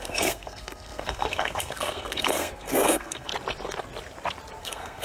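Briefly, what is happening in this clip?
Close-up eating sounds of thick stir-fried rice noodles: wet chewing and lip-smacking clicks throughout.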